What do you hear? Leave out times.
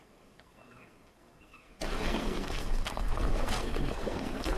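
Kayak paddling.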